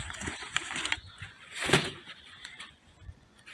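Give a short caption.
A cardboard box being opened and crumpled packing paper rustling and crackling as it is pulled out.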